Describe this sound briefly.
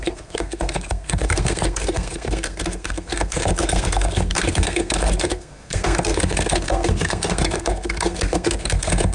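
Typing on a Cox Endeavour electro-capacitive (non-contact) tenkeyless keyboard with PBT keycaps.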